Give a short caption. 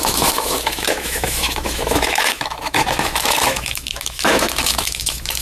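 A trading card pack's wrapper being torn open and crinkled in the hands, a dense run of tearing and crackling.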